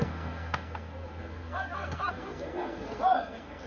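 Footballers' voices shouting short calls across an open pitch during play, with a steady low hum of wind or handling noise on the microphone. There is a brief sharp knock under a second in.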